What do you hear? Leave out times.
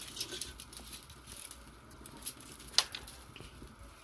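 Dry brushwood twigs crackling with small, irregular clicks as they catch in a wood fire.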